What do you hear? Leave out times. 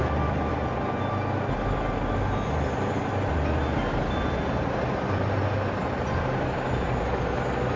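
Heavy truck's diesel engine running steadily.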